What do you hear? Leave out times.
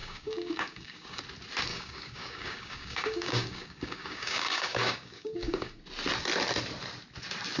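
Bubble wrap and plastic packaging crinkling and crackling as it is poked open with a ballpoint pen and pulled off a cardboard box: an irregular run of crackles with sharper snaps now and then.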